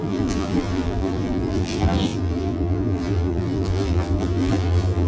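Machinery running with a loud, steady low rumble and scattered rattling clicks, with a brief louder noisy burst about one and a half seconds in.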